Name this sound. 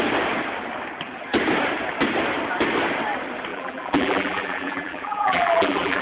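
fireworks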